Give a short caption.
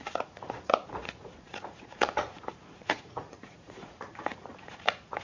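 Siberian huskies gnawing on antler chews: teeth clicking, cracking and scraping on the hard antler at an irregular pace, with some sharper cracks.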